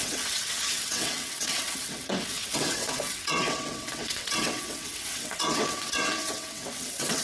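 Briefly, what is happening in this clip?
Potato wedges sizzling in hot oil in a metal wok, with a metal spatula stirring and scraping against the pan in repeated short strokes.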